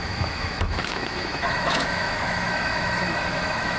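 Plastic bags being handled, with a sharp knock about a second in. Then a steady rushing hum with a faint high whine from a commercial gas burner running under a pan.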